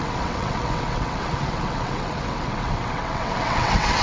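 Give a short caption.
A car cruising at highway speed: a steady mix of engine drone, tyre roar and wind noise.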